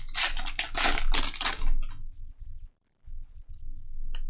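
Foil wrapper of a Topps Merlin Chrome trading-card pack crinkling and tearing open for about two seconds, loudest about a second in. Fainter handling of the cards follows, with a single click near the end.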